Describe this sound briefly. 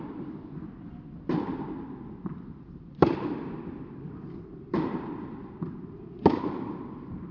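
Tennis rally.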